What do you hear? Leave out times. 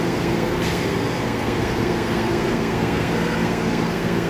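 Steady rumble and hum of an elevated subway line with a train in the distance.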